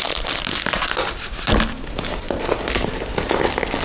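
Clear plastic wrap crinkling as it is pulled and torn off a phone box by hand, in a run of irregular crackles.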